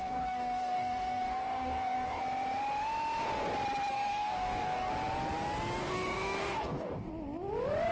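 Racerstar BR2205 2600KV brushless motors of an FPV racing quadcopter whining, recorded through the onboard Runcam 3's microphone. The whine holds steady and climbs a little about three seconds in. It falls sharply about six and a half seconds in, then rises again and falls sharply near the end as the throttle changes.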